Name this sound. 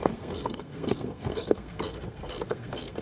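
ratchet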